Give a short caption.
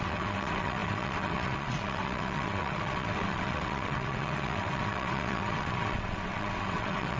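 Steady low mechanical hum and rumble, with a constant tone.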